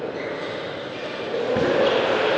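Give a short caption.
Table tennis ball clicking sharply off rubber-faced bats and the table in a series of rallies. Louder bursts of voices rise between points.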